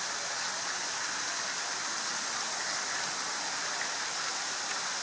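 Fountain water splashing: a steady, even rush of falling water.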